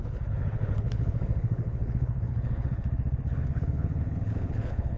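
KTM 390 Adventure's 373 cc single-cylinder engine running at steady low revs while riding.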